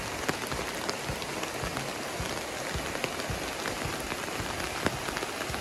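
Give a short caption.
Steady rain falling, with many separate drops ticking close by.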